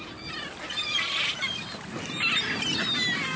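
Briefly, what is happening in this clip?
A crowd of gulls and mute swans calling on the water.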